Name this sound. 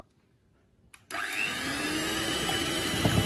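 hand mixer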